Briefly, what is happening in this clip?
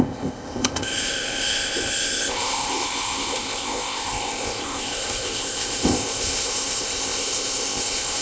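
Steady machine hiss in a wok factory.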